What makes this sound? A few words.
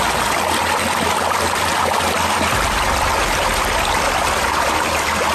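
stream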